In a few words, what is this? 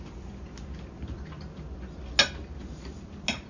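cutlery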